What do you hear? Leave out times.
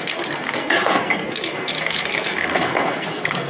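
Aerosol spray-paint cans clinking and rattling in quick, irregular clicks, over a crowd's murmur.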